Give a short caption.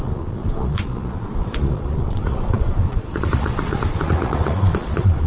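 Campfire crackling faintly.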